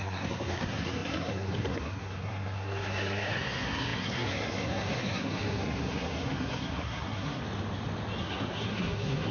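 Steady rush of flowing river water, with a low rumble of wind on the microphone.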